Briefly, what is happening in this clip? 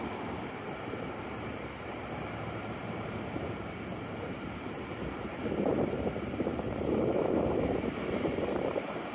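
Wind buffeting the microphone over the steady wash of breaking surf.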